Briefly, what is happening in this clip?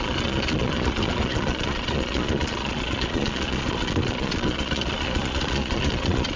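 Onboard sound of a Husqvarna TE250i 250 cc two-stroke single-cylinder enduro bike.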